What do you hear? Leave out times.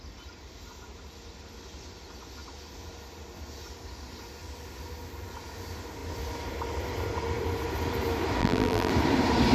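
Express passenger train hauled by a WAP-4 electric locomotive, approaching and running past at speed.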